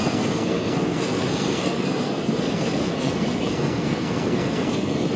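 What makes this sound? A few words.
train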